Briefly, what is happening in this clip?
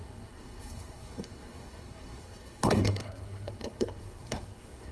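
Scattered metallic clinks and knocks of steel hydraulic fittings and hoses being handled and loosened on an excavator's hydraulic tank top.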